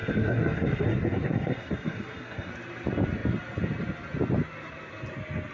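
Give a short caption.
Wind buffeting the phone's microphone from a moving open e-rickshaw (toto), coming in loud gusts over road noise.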